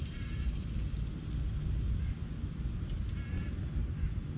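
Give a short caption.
Outdoor birdsong.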